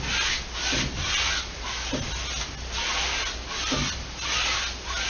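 Flat paintbrush scrubbing back and forth on stretched canvas: a rhythmic scratchy swish, about two strokes a second.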